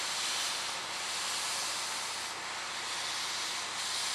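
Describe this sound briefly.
Steam locomotive C57 180 venting steam.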